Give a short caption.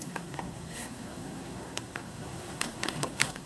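Light handling noise of a small plastic USB microscope being turned in the hand: scattered soft clicks and taps.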